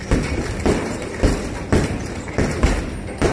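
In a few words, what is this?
punching bag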